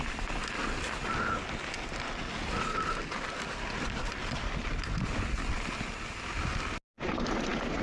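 Mountain bike riding over rough ground: steady tyre and wind noise, with frequent rattles and knocks from the bike. The sound drops out completely for a moment near the end.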